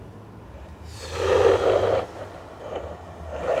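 A person's heavy exhale close to the phone's microphone, starting about a second in and lasting just over a second.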